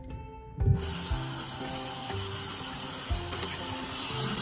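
Water running from a bathroom sink tap while a T-shirt is rubbed and rinsed under it by hand. The water comes on about half a second in, runs steadily, and stops abruptly just before the end.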